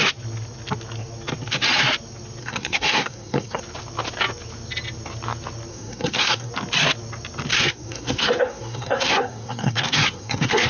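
DeWalt cordless impact driver running in short, separate bursts as it backs screws out of the sawmill's metal control box, with clicks and scrapes of handling in between.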